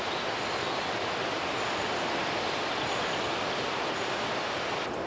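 River water rushing steadily, an even hiss. About five seconds in, the higher part of the hiss drops away suddenly.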